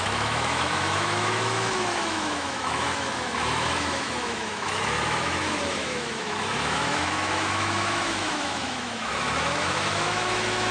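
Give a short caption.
Preet 3549 tractor's three-cylinder diesel engine idling.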